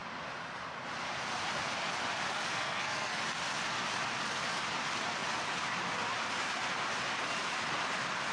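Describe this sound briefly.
Paddle steamer Waverley's paddle wheel churning the water as the ship passes close by.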